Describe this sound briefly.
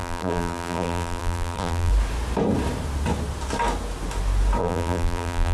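Metal rip fence guide rail being worked along the edge of the saw table and onto its mounting bolts.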